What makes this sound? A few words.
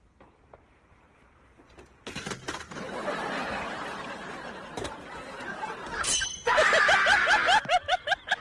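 laughter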